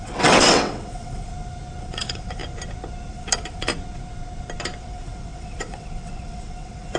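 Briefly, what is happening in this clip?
Hand wrench clinking against the bolts on a hydraulic power-steering pump as they are snugged down: scattered, irregular metal clicks.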